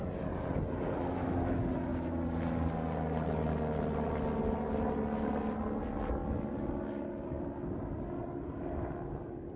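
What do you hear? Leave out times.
MQ-9 Reaper drone's turboprop engine flying past low overhead.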